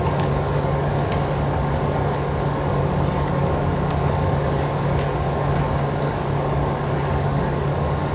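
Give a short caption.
Steady mechanical hum with a strong low drone, like a ventilation fan or refrigeration unit running continuously, with a few faint light clicks.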